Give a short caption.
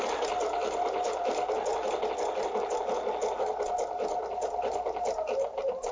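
Bernina 770 QE sewing machine running steadily at a slow speed, stitching a blanket stitch through wool appliqué, with a rapid ticking of the needle strokes.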